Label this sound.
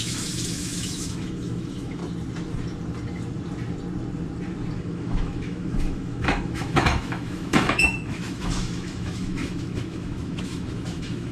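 faucet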